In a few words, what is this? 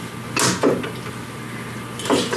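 pliers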